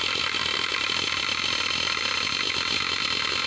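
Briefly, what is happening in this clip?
Seagate ST51080N SCSI hard drive seeking continuously under a disk performance test, a dense steady chatter over the spindle whine.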